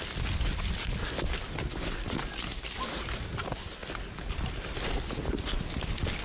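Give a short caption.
Crunching and crackling of someone pushing through dry brush and grass.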